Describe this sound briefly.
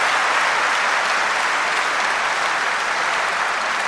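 Audience applauding.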